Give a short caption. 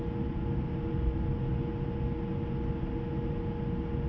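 Cabin noise inside a Boeing 787-8 taxiing after landing: a steady hum with a few fixed tones.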